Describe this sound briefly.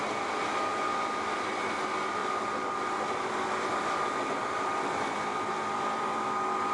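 A Seibu New 101 series electric train running along the line, heard from the cab of its motor car. The very loud whine of its traction motors holds several steady tones that drift slightly in pitch, over the continuous rumble of wheels on rail.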